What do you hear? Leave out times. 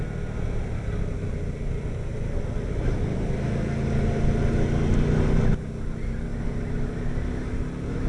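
Motorcycle engine running on the move with wind and road noise on the mic.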